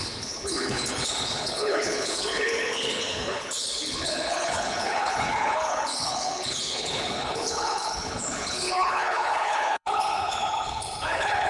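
Live gym sound of a basketball game: a basketball dribbling on the court floor amid players' shouts, echoing in a large hall. The sound cuts out for an instant about nine and a half seconds in.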